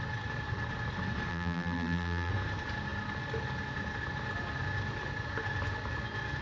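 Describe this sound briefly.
Bowl-lift stand mixer running steadily at medium speed, a constant motor whine, beating creamed butter while beaten egg is added a little at a time.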